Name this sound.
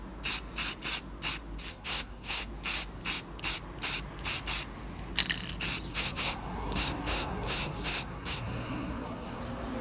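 spray gun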